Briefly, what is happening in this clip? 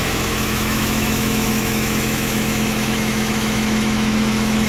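A 1994 5,000-gallon jet fuel truck's engine and fuel pump running steadily while jet fuel is pumped out through the delivery hose and meter.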